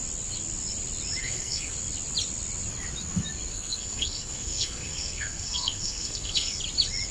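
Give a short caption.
Natural ambience of a steady high-pitched insect drone under many bird calls and chirps.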